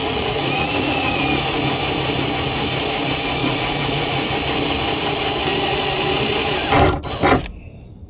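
Cordless DeWalt drill running steadily as its bit bores through the metal gunwale of a boat. Two louder, rougher sounds come about seven seconds in as the bit works through, and then the drill stops.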